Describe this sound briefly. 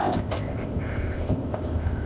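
Plastic trim removal tool scraping and knocking along a car's plastic rocker panel molding while being worked toward the next retaining clip.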